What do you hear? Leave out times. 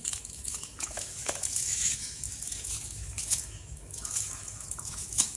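Clear plastic packaging crinkling and rustling as a toddler handles it, with scattered sharp clicks and taps.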